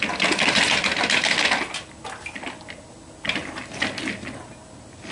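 Oil draining back down through the columns of a new oil-filled radiator heater after it was tipped, crackling and gurgling in rapid fine clicks. It goes dense for about two seconds, comes back in a shorter burst, then fades out.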